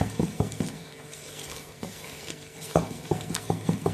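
Wooden spatula stirring thick cake batter in a glass bowl, knocking lightly against the glass in quick, regular strokes. The strokes ease off for about two seconds in the middle, then start again with a sharper knock.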